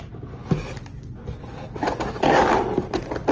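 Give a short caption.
Takeout food packaging being handled: irregular rustling and crinkling with sharp clicks and knocks.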